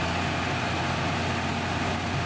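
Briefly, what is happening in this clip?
Hitachi Zaxis 350 excavator's newly replaced Isuzu diesel engine idling steadily.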